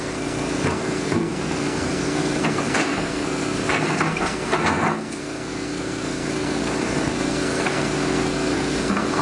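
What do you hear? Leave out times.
Excavator engine running steadily while its steel bucket pushes a large footer rock down into the cobble stream bed.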